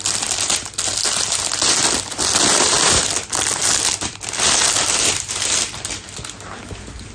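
Clear plastic packaging bag crinkling and rustling as a folded bath mat is pulled out of it, loudest about one and a half to two and a half seconds in and dying away near the end.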